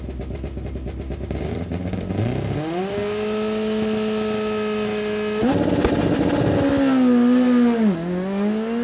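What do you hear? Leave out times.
Three rally cars leave a start line one after another.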